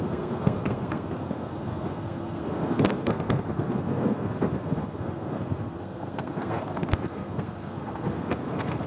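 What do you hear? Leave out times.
Motorcycle running at a steady cruise, its engine note drifting slightly up and down with speed, under heavy wind noise on the microphone.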